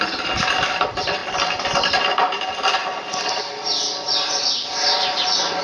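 Birds chirping in short, quick, falling calls, thickest in the second half, over a steady ambient bed. A few dull low thuds come near the start and a single sharp click just before the middle.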